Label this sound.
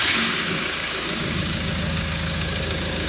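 diesel engine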